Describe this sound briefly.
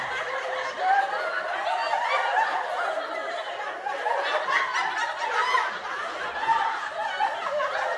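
A group of people laughing, many voices overlapping at once.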